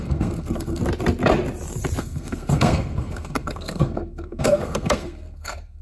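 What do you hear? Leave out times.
Irregular plastic clicks, knocks and rustles from hands handling a Kenmore Progressive canister vacuum's corrugated hose and plastic canister body, with the motor not running.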